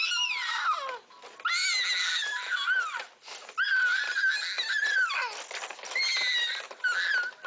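A five-month-old baby shrieking: about five long, very high-pitched squeals that rise and fall in pitch, with short breaks between them.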